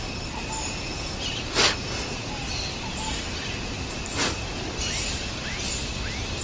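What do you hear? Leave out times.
Outdoor ambience of birds and insects: a steady high insect buzz, repeated short high chirps and short falling call notes.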